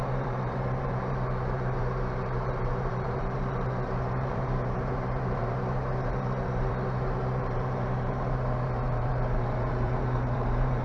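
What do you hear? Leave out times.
JCB 3CX backhoe loader's diesel engine running steadily under way, heard from inside the cab as a constant low drone.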